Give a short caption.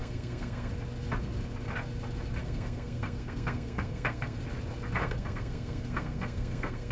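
Commercial stacked tumble dryers running: a steady motor and fan hum with a low rumble, and frequent irregular light clicks and taps from the load tumbling in the drum.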